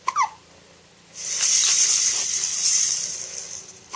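A plastic baby rattle toy shaken for about two seconds, giving a high, hissy rattle. It is preceded by a brief high squeak that falls in pitch, near the start.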